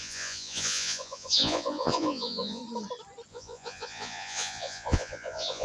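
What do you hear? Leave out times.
Two-month-old aseel chicks clucking softly in quick runs of short notes while foraging.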